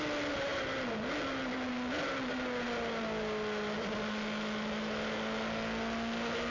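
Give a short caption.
ADR3 sports-racing car's engine heard from onboard at speed.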